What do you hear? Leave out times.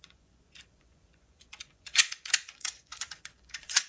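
Diecast toy SWAT truck being handled: a stream of small, irregular clicks and taps as its hinged doors and parts are worked.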